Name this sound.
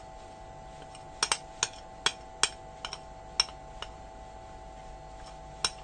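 spoon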